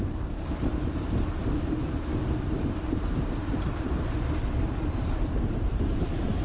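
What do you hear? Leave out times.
Wind buffeting and road rumble on a bicycle-mounted action camera's microphone during a fixed-gear bike ride.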